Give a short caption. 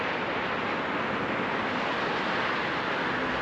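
Steady loud rushing of wind and road noise on a camera moving along a street, starting and cutting off abruptly.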